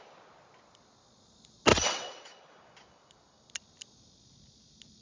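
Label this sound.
revolver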